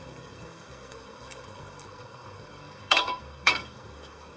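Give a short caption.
Risotto simmering and sizzling steadily in a heavy enamelled pot just after hot broth has been ladled onto the rice.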